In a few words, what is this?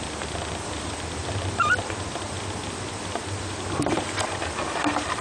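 kitten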